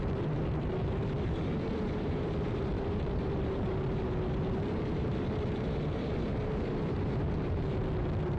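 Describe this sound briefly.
Small camera drone flying, its motors and propellers close to the microphone: a loud, unbroken buzz with a steady hum that wavers slightly in pitch.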